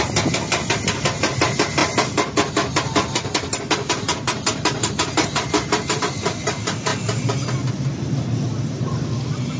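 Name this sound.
engine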